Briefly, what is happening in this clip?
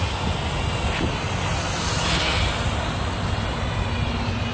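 JJRC H8C toy quadcopter's geared motors and propellers whirring in flight, the pitch of the buzz sweeping up and down as it moves about; its motor gears run on freshly fitted ball bearings.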